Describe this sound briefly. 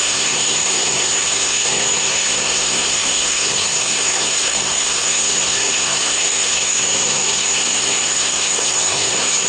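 SDS Max hammer drill running a large masonry core bit into brick. It starts abruptly with a steady whine.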